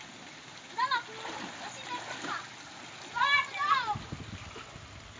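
Splashing and running water in a shallow, muddy stream where boys are wading and working a tarp, with children's high-pitched calls breaking in three times.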